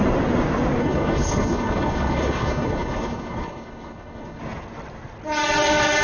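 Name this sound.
train horn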